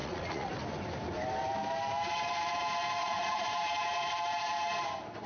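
Steam whistle of the Bagnall 2-4-0 tank engine Sea Lion, a long blast of several notes sounding together, held for about four seconds from one and a half seconds in, then a brief second toot just before the end. Underneath is the running rumble of the small narrow-gauge train.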